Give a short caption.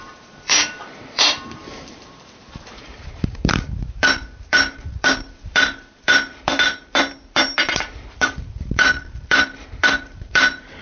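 A blacksmith's hand hammer striking hot steel on an anvil while forging and bending a vise jaw. It starts with a few scattered light taps.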